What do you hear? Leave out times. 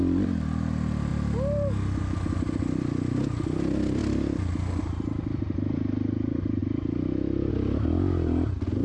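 Motorcycle engine running on the road, its revs rising and falling. It is a little quieter.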